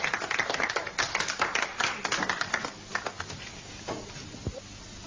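Audience applauding, the clapping thinning out to scattered claps after about three seconds. Near the end a band comes in with a held chord.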